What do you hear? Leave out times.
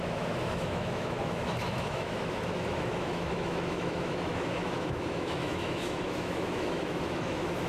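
Kawasaki R211A subway car running along the track, heard from inside the car: a steady, even rumble of wheels on rail with a low hum underneath.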